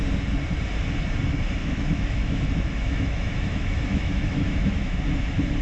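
Steady cockpit noise of an Embraer Phenom 300E taxiing with its twin turbofan engines at idle. A deep rumble carries faint steady high whines over it.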